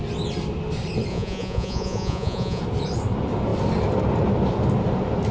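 Kawasaki C151 metro car (PMSM-traction variant) running along the line, heard from inside the car: a steady low rumble of wheels on rail that grows slowly louder, with a few brief high sliding whines near the start and about two and a half seconds in.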